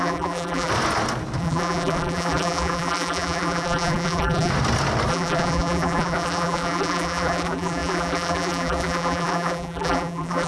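Heavy thunderstorm rain pouring down steadily, with a rumble of thunder swelling about halfway through.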